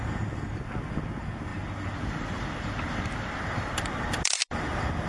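Diesel switcher locomotive of the Adrian & Blissfield shortline approaching slowly with a freight train: a steady low engine rumble. The sound drops out for a moment near the end.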